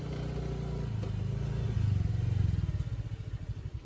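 Automatic motor scooter riding up and pulling to a stop, its engine growing louder toward the middle, then easing off near the end.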